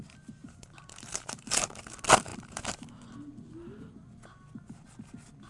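A foil trading-card pack wrapper being torn open in a few quick rips between about one and a half and three seconds in, the loudest near the middle. Fainter rustling follows as the cards are handled.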